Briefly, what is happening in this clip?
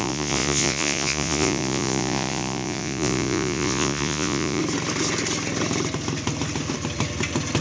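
WSK two-stroke single-cylinder motorcycle engine running while it is ridden over rough forest ground, its note rising and falling with the throttle.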